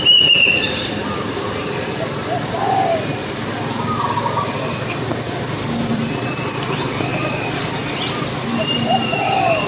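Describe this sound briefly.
Several birds calling.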